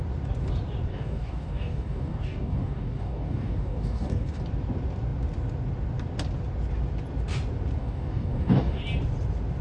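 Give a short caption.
Cabin running noise of a 383-series electric express train under way: a steady low rumble from wheels on rail, with a few sharper knocks.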